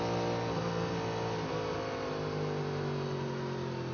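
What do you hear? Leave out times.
Yamaha MT-10's crossplane inline-four engine running at road speed.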